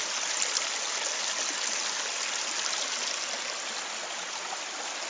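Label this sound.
creek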